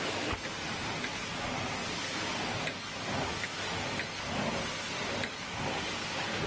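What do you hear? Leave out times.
Numatic Henry cylinder vacuum cleaner running, its floor tool pushed over carpet.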